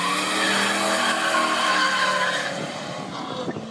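A 1991 C4 Corvette's L98 V8 at high revs doing a burnout, its rear tires squealing steadily. The engine climbs in pitch at the start, and the squeal fades after about two and a half seconds, leaving the engine running.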